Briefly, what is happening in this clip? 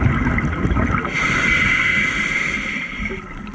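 Scuba diver breathing through a regulator underwater: slow cycles of hissing inhalation and rumbling, gurgling exhaled bubbles, about four breaths. A few sharp clicks sound between the breaths.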